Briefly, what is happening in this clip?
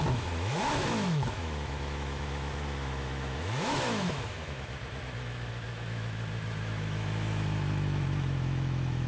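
2020 BMW S 1000 XR's inline-four engine, warm, running through its stock Euro 5 silencer.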